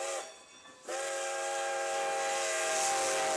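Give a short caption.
Passenger coaches rolling past close by, wheels clicking over the rail joints.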